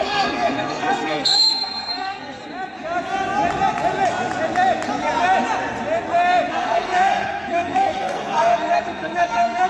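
Many overlapping voices talking and calling out in a large, echoing sports hall. About one and a half seconds in comes one short, high whistle blast, typical of a referee's whistle stopping the action.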